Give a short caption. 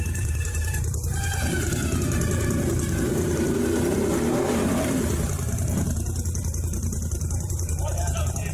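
Can-Am Outlander 800's V-twin engine revving in repeated bursts under heavy load while the quad is stuck in thick mud, over a steady low hum.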